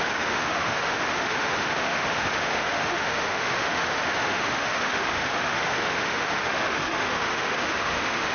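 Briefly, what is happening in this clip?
Heavy rain pouring steadily in a thunderstorm, a dense even hiss.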